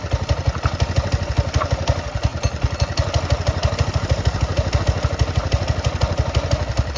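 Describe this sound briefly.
A 1970s chopper motorcycle's engine running, with a rapid, even firing pulse and a strong low rumble.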